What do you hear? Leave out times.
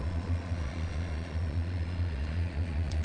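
CSX freight train cars rolling through a grade crossing with a steady low rumble of wheels on rail.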